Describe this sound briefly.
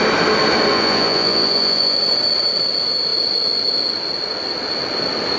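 Freight train of container wagons hauled by a Siemens Vectron electric locomotive rolling past close by, growing louder as the locomotive arrives.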